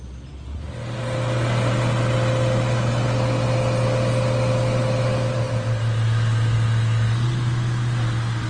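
Diesel engine of a 500-ton mobile boat hoist (travel lift) running under load as it carries a boat. It is a loud, steady drone that comes up about a second in.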